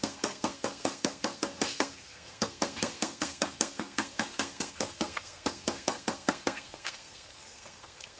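Claw hammer tapping quickly and evenly around the rim of a PVC pipe ring set through a tarpaulin, about six light strikes a second, turning the pipe rim over to clamp the tarp. The tapping pauses briefly about two seconds in, resumes, and stops about six and a half seconds in.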